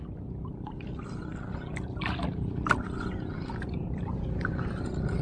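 Seawater washing against the hull of a small outrigger boat: a low, steady wash that slowly grows louder, with a few sharp clicks and knocks, the loudest about two and a half seconds in.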